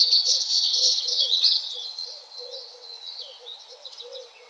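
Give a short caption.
Birds chirping and singing: short high-pitched phrases one after another.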